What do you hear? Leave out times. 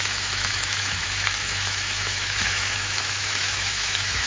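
Chicken pieces sizzling steadily as they fry in a nonstick pan, with a few light spatula knocks.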